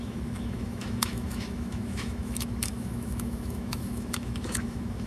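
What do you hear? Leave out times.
Scattered faint ticks and crinkles of a vinyl decal's backing paper and clear transfer tape being handled and peeled apart by fingers, over a steady low hum.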